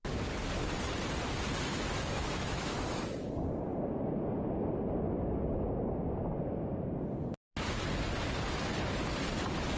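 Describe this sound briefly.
Loud, steady rush of whitewater in a flooded river rapid, heard close up from a kayak running it, with water splashing around the boat.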